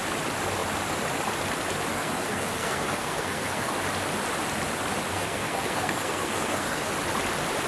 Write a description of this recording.
The sound of water streams, Zoom H4n+Rode NT4(soundmap 20120625-47 )